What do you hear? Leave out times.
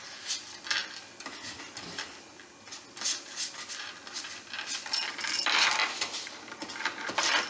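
A paintbrush scraping and dabbing paint across a paper plate in short, irregular strokes.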